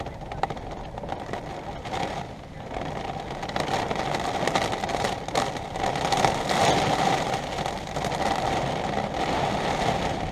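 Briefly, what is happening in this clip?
Thunderstorm wind and rain heard from an RV.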